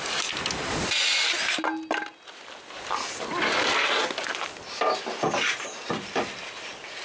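Woodworking noise: scattered knocks, clicks and scraping of wood being handled, with two louder rushing bursts of noise, one about a second in and a longer one around three and a half seconds in.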